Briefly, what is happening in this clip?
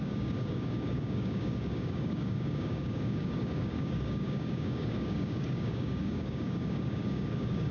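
Steady cabin noise inside an Embraer E170 jetliner on approach: the low rush of airflow and the hum of its CF34 turbofan engines, with a faint steady whine running through it.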